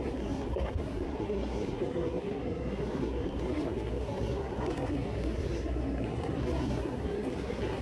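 Steady rush of flowing river water, with a low wind rumble on the microphone and a few faint clicks.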